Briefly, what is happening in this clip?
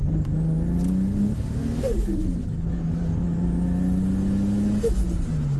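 Toyota Supra engine heard from inside the cabin while driving.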